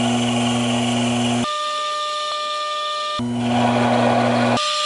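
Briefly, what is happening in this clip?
Small metal lathe running and cutting a steel rod with a carbide tool: a steady motor hum under a loud cutting noise.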